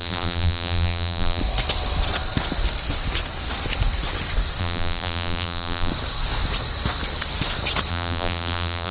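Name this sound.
footsteps, crickets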